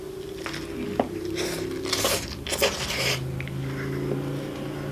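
Close-up biting and chewing of a Wendy's Baconator bacon cheeseburger, with a cluster of crunchy, noisy chews about two to three seconds in.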